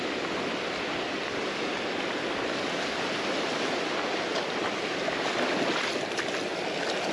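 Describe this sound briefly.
Ocean surf washing onto a beach: a steady rush of breaking waves.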